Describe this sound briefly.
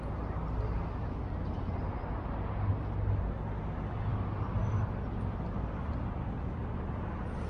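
Large diesel vehicle engine idling.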